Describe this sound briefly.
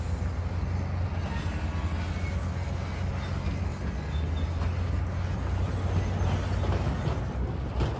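Bulldozer at work: its diesel engine drones steadily under a dense clatter of steel tracks and stone.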